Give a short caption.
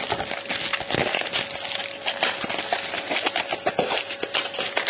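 Trading card pack wrapper crinkling and tearing as the pack is opened, with cards rustling and clicking in the hands.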